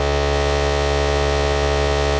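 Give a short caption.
Low, unchanging electrical hum made of several steady tones, with no other sound over it.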